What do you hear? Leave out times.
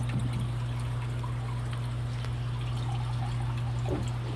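Steady trickle of running water in a fish holding tank, over a constant low hum.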